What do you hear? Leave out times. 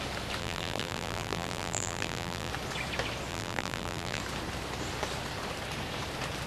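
Rainforest ambience of steady rain.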